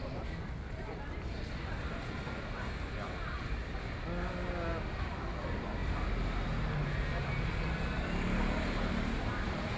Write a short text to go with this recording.
at the Cinema entrance, Sony PCM D50 + Soundman OKM II